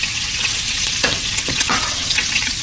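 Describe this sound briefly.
Hot meat fat sizzling steadily in a frying pan on the stove, with scattered crackles and pops.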